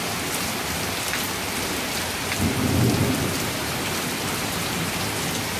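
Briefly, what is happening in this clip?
Heavy rain pouring steadily, with several rolls of thunder.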